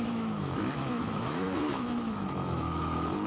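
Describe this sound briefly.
Racing ATV engine being ridden hard around a motocross track, revving up and backing off again and again.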